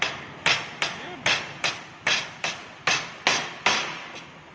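Hammer blows on a wooden frame: about ten sharp, evenly spaced strikes at roughly two or three a second, stopping about four seconds in after one faint last tap.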